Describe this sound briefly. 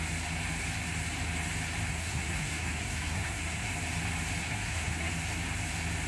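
Diamond wire saw running steadily as it cuts through a stone block: a continuous low machine hum with a hiss above it.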